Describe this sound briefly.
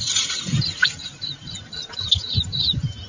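A small bird chirping in quick runs of short, high notes, over irregular low, muffled bumps and rustles close to the microphone.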